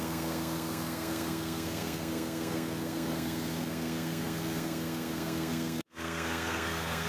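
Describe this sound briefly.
Light airplane's engine and propeller droning steadily, heard from inside the small cabin in cruise flight.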